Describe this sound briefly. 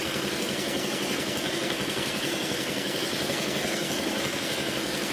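Small engine idling steadily with a rapid, even beat.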